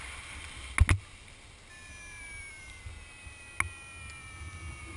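Wind rushing over a paraglider pilot's camera microphone, with a sharp double click about a second in and another click near four seconds. From about two seconds in, a faint variometer tone sounds and slowly falls in pitch as the sink rate builds at the start of a B-stall.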